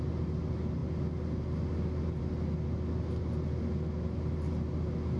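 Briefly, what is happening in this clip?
Steady cabin noise of an Airbus airliner in flight, heard from a window seat by the wing: a constant, loud low rumble of jet engines and airflow with a steady hum running through it.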